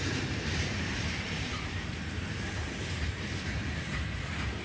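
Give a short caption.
Freight train's coal hopper cars rolling past at trackside: a steady low rumble of steel wheels on rail, with scattered clicks as the wheels cross rail joints.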